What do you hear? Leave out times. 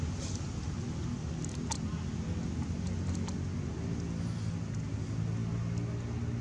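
Steady low hum of a running engine, with a few faint clicks.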